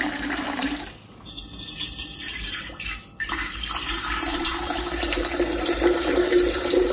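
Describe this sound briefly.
A thin stream of water pouring into a glass jug, the splashing note rising slowly in pitch as the jug fills.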